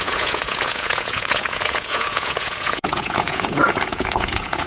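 Hot oil sizzling and crackling as shrimp and beaten duck egg fry in a wok. The sound breaks off abruptly about three seconds in, and lighter crackling follows.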